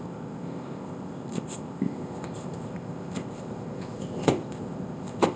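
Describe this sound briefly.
A fork clicking and tapping against a plate while eating: a scatter of short, sharp clicks.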